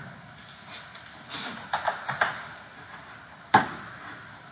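Computer keyboard keys clicking in scattered, irregular taps, with one sharper click near the end.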